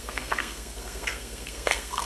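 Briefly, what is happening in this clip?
Crumpled clear plastic wrap on a plastic plate crinkling under fingers: faint, irregular crackles and clicks.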